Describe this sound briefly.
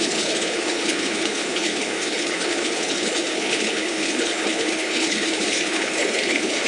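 Chicken adobo simmering and sizzling steadily in a nonstick frying pan as its sauce boils down, the cooking liquid being reduced until the dish is dry.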